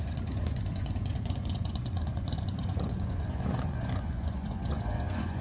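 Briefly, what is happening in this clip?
Several big V-twin cruiser and touring motorcycles, among them a white batwing-faired bagger, idling and pulling away slowly from the curb, their engines running with a steady, deep exhaust note.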